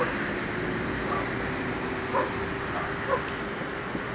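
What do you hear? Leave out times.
Steady rumble of distant city traffic at night.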